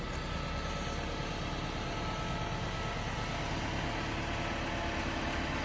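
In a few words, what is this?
excavator engine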